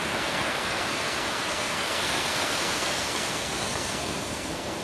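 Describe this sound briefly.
Ocean surf breaking and washing up a sandy beach: a steady rush of water noise that swells and eases as the waves come in.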